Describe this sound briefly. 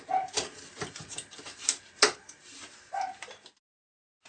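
Handling noises as a jigsaw and its plywood bevel-cutting jig are lifted off a wooden circle: scattered light clicks, rubs and small knocks.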